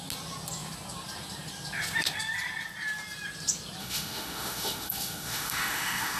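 Chickens clucking and a rooster crowing faintly, with four sharp clicks over the top, the loudest near the end.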